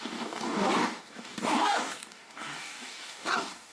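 Backpack zipper pulled in a few quick strokes, the two loudest about a second apart, with the fabric bag rustling as it is packed.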